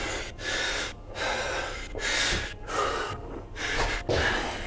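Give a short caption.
A man gasping and breathing hard from the exertion of repeated Navy SEAL burpees.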